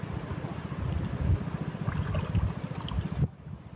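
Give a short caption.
Wind buffeting the microphone in a steady low rumble, with scattered small clicks and knocks.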